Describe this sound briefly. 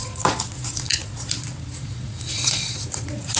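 Brown wrapping paper and packing tape being torn off a cardboard parcel by hand: irregular spells of ripping and crinkling, with short quiet pauses between.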